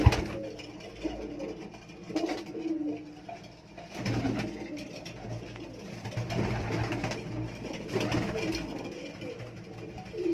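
Domestic pigeons cooing over and over, the low rolling calls coming every second or two, with a loud brief thump right at the start.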